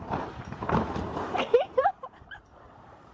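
Scuffling noise with knocks, then a few short rising yelps about one and a half seconds in.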